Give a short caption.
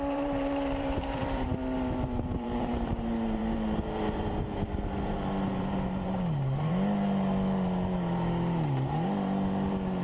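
Honda CBR1000RR's inline-four engine at full track pace.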